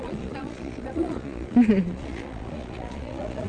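Voices speaking in short snatches over steady outdoor background noise, with a louder exclamation falling in pitch about two seconds in.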